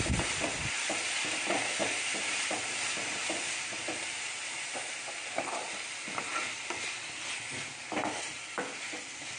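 Ivy gourd slices frying in coconut oil in a metal kadai, sizzling steadily while a wooden spatula stirs them, with irregular light scrapes and knocks of the spatula against the pan.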